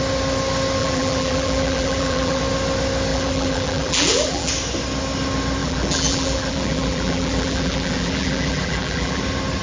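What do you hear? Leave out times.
Amtrak passenger train pulling past at low speed.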